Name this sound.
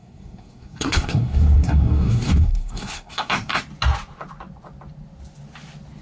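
cordless drill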